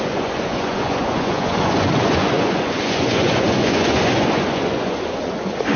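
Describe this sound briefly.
Sea waves washing in and breaking.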